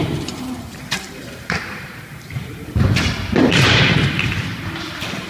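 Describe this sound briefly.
Recurve bows being shot: several sharp string releases and arrow hits on the targets at irregular intervals.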